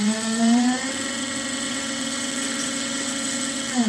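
A 12V 36 lb-thrust trolling motor, driven in reverse through an ESC with its propeller spinning in air, whines as it speeds up to a steady pitch about a second in. It winds down near the end as the throttle is brought back to zero. A faint steady high tone sits underneath.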